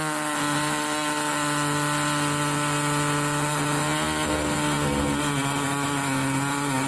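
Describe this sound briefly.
Electric power tool running steadily while cutting into a car's front-end body panel, its motor pitch wavering slightly as it bears on the work.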